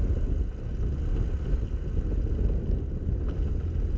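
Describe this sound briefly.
Engine of a small three-wheeled cyclecar running steadily at low road speed, picked up by a camera mounted on the car itself.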